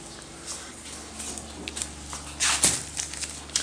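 Plastic packaging of a diaper pack rustling and crinkling as it is handled and set down, with a louder crinkle a little before three seconds in and a few light clicks, over a steady low hum.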